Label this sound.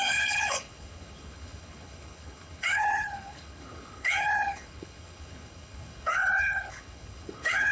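cat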